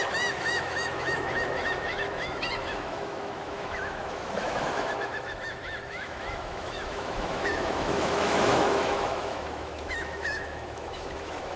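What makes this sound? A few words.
waves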